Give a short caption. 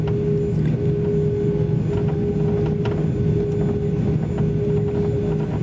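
Steady cabin drone inside an Airbus A340-600 taxiing on the ground, its four Rolls-Royce Trent 500 engines running at idle: a low hum with a higher steady tone on top.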